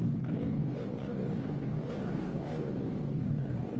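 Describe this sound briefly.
Several tuned 125 cc four-stroke underbone race motorcycles running and revving, engine pitch rising and falling over and over.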